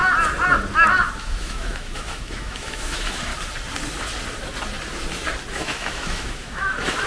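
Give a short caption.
A bird calling: a quick series of about eight short notes, each rising and falling in pitch.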